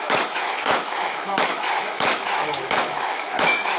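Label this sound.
handgun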